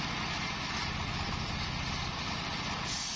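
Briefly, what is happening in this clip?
Homemade engine-driven circular saw ripping a coconut palm log: a steady engine drone under the high hiss of the blade cutting, the cutting noise changing in tone a few times as the log is fed through.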